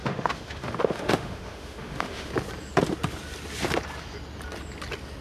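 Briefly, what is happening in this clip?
Stiff tent-fabric cover rustling and crackling as it is lifted and handled, with scattered light knocks and clicks of gear, such as a coiled garden hose, being moved about.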